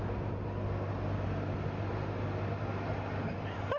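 A car engine running steadily close by, a constant low hum.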